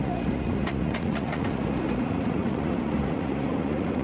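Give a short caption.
Airbus A319-111 cabin during the take-off roll: CFM56 engines at take-off thrust with a steady whine over a heavy rumble of the wheels on the runway.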